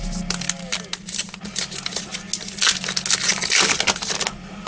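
Trading-card pack wrappers crinkling and tearing as packs are opened and the cards handled: a run of crackles, two of them louder about three and almost four seconds in, that stops shortly before the end.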